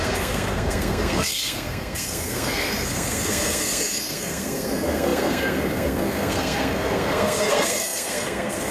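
Double-stack intermodal well cars of a freight train rolling past at speed close by: loud, steady wheel-on-rail rumble with faint thin high tones, and a few brief dips as car ends go by.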